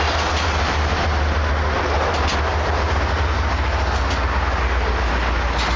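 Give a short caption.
BNSF freight train rolling past: a steady heavy rumble of wheels on rail, with scattered sharp knocks and clanks and faint thin high squeals that slowly rise and fall.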